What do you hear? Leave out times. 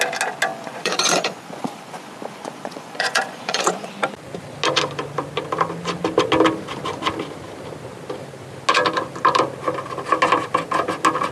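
Welding cable plugs being pushed and twisted into the front-panel sockets of a transformer arc welder: small plastic and metal clicks and rattles in several bursts, with cable handling.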